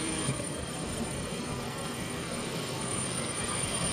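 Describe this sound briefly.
Steady, distant jet engine noise of a three-engined Tupolev Tu-154 airliner flying overhead, heard from the ground.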